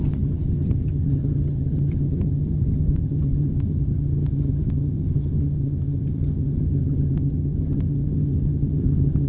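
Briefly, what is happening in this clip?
Boeing 767-300 cabin noise during the takeoff roll: a loud, steady low rumble of the engines and the wheels on the runway, heard from inside the cabin.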